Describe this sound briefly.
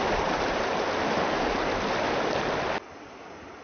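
Fast, choppy river current rushing past the bank, a steady noise of running water.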